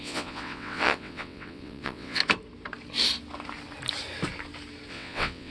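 Scattered light clicks and crackling rustles of hands handling the motorhome's lower body trim strip, over a faint steady hum.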